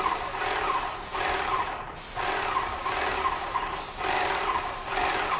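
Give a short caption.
Airless paint sprayer spraying paint onto deck boards.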